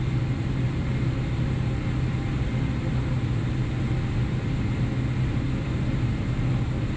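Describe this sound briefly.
Boeing 777-300ER's GE90-115B turbofan engines at taxi power, heard from inside the cabin.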